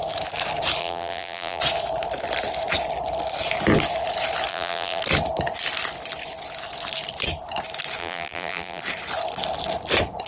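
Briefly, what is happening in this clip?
Hands kneading and stretching glossy slime mixed with clay, sprinkles and glitter: a continuous wet crackling and crunching, with about five loud sharp pops spaced through it.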